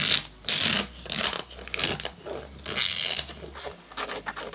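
Metal scraper scraping a resin-printed chainmail sheet off a flexible steel build plate in several strokes, with the crackle and snap of resin supports breaking away.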